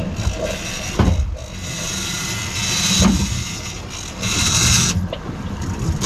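Twin outboard motors of a fishing boat running steadily, with two short thumps about a second apart and a high whine that comes in near the end.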